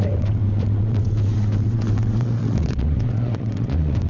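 Steady low drone of a car's engine and road noise, heard from inside the moving car.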